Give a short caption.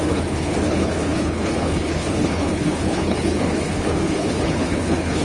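Steady low engine hum of a slow-moving road vehicle, heard from inside its cabin.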